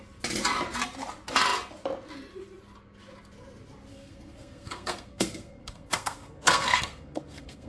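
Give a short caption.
Irregular clicks, taps and light metallic clatter of an aluminium drink can and hand tools being handled and set down on a stone slab.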